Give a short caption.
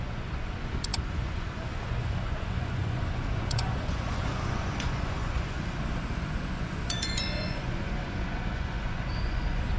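Outdoor street ambience: a steady low rumble of road traffic under faint voices of people nearby.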